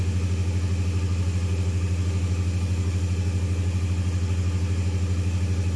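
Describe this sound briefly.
Large natural gas engine of a grid-connected generator set running steadily under load, supplying about 300 kW. It is a deep, even hum with a rapid, regular pulse.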